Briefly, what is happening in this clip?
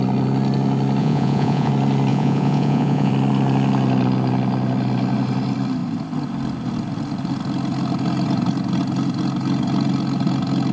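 Onboard sound generator of an electric RC Spitfire playing a Rolls-Royce Merlin V12 engine sound through its speaker.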